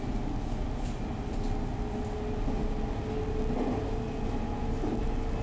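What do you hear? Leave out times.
Running noise inside a JR 313 series 2600 subseries electric motor car: a steady traction-motor whine that rises slowly in pitch over the rumble of the wheels.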